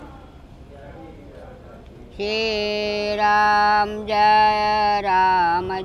Ram Jhula, ROAD, Rishikesh, Uttarakhand, Inde - Rishikesh - Naga Sadu
Rishikesh - Naga Sadu
13 June 2008, 17:00